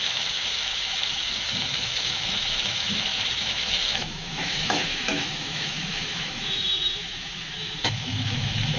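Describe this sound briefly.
Onions, green chillies, tomatoes and dal sizzling steadily in hot oil in an aluminium kadai. A steel spatula scrapes and clicks against the pan now and then.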